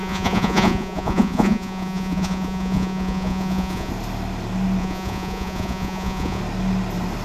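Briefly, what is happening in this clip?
Bull backhoe loader's diesel engine running steadily under load while it digs, with a few sharp knocks scattered through.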